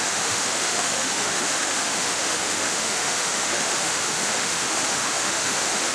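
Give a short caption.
A mountain creek rushing over rocks and small cascades, a steady, even noise of fast white water.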